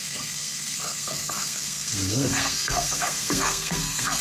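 Minced garlic sizzling in hot melted margarine in a stainless-steel wok, with a wooden spatula stirring and scraping the pan in the second half.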